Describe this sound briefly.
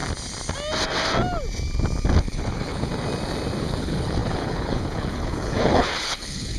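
Wind rushing over the microphone of a camera riding a fast zip line, a loud steady roar with stronger gusts, the trolley running along the steel cable beneath it.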